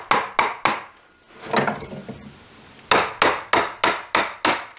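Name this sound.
wood gouge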